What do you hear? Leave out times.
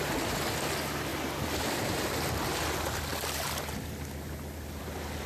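Small sea waves washing in and out over a pebble beach.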